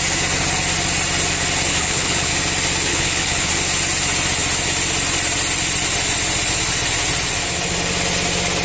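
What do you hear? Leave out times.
Band sawmill running as its blade cuts through a kruing log, a steady loud machine drone with a low engine-like hum.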